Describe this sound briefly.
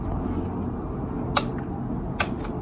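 Scattered light metallic clicks and taps as a dirt-caked old engine and its parts are handled, with two sharper clicks later on, over a low steady hum.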